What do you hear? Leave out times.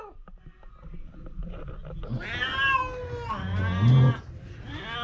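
A pomsky puppy and a cat calling back and forth at play.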